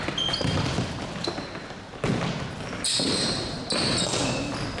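Futsal ball kicked and bouncing on a hard sports hall floor, several sharp knocks with a hall echo, mixed with short high squeaks of players' shoes on the court.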